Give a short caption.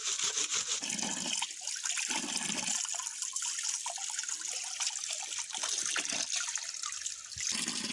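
Water running steadily from a split-bamboo spout and splashing onto rocks and into a stream, stirred by hands washing things in the flow.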